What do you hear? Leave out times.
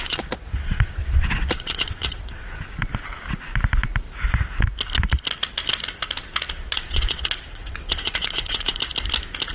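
A paintball game: scattered sharp cracks of paintball marker shots.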